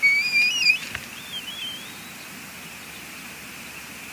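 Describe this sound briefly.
Bald eagles calling.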